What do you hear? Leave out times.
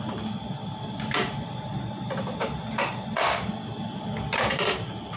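Hard plastic clicks and knocks from a toy RC car and its pistol-grip transmitter being handled, a handful of separate sharp knocks.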